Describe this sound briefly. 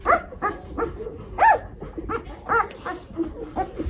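Ten-day-old golden retriever puppies squeaking and whimpering while nursing.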